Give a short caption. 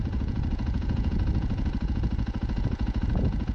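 KTM EXC dirt bike's single-cylinder engine running under load on a steep climb.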